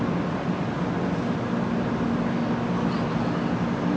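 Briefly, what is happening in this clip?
500 series shinkansen creeping along the platform and stopping, with a steady low electric hum, over the murmur of a waiting crowd.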